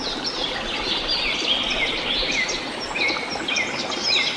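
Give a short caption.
Many small birds chirping and twittering continuously over a steady background hiss, in a dense chorus of short, high calls.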